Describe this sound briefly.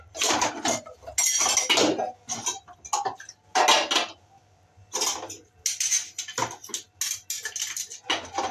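Dishes being washed by hand in a basin: metal bowls and cups clink and knock against each other again and again, with bursts of water splashing several times.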